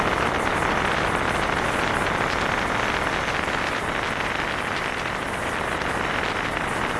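Steady rushing wind and road noise from a Honda CG 125 Titan motorcycle riding along a dirt road: an even hiss with no distinct engine note standing out.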